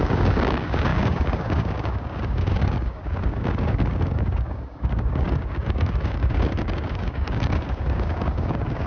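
Wind buffeting hard on the microphone over the road noise of highway traffic, with the tyres and engines of trucks and cars going by, heard from a moving vehicle. Loud, uneven gusty rumble that dips briefly about halfway through.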